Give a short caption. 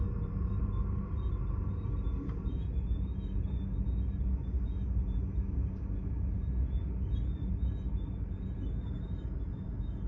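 Running noise heard inside a passenger train at speed: a steady low rumble of wheels on track, with faint whining tones that slowly drift in pitch.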